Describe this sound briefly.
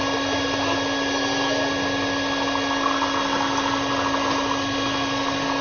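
Handheld electric blender running steadily in cold-process soap batter, a constant motor hum with one strong steady tone, mixing the batter.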